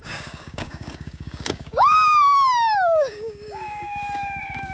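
A person lets out two long screams: a loud one about halfway in that falls in pitch, then a lower, held one. Underneath, a dirt bike's engine idles with a steady fast pulse while the bike lies dropped on its side.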